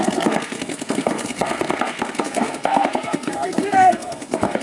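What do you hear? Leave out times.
Paintball markers firing in rapid strings of pops, with players' voices shouting over them.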